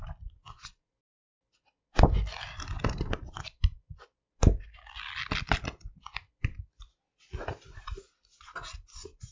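Paper book pages flipped quickly: runs of rapid page rustling and flicks, separated by brief pauses, thinning to scattered single page flicks near the end.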